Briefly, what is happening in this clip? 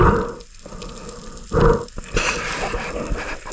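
Wind buffeting the microphone over a wash of water noise, at sea.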